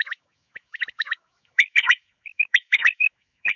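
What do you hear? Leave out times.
Common quail calling over and over.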